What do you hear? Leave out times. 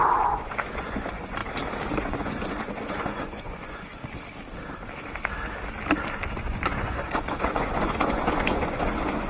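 Mountain bike rolling fast down a rocky dirt singletrack.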